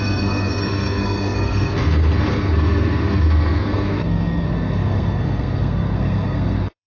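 Automatic laser welding machine running with a steady mechanical hum and several fixed whining tones. A louder low rumble runs from about two to three and a half seconds in, and the sound cuts off abruptly near the end.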